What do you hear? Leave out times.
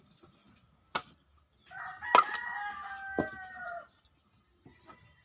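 Axe splitting firewood: several sharp chopping strikes, the first the loudest.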